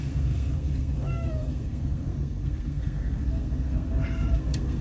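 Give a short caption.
Tiny kittens mewing.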